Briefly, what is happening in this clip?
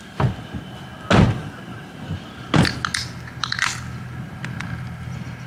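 A few sharp knocks and clatters from objects being handled.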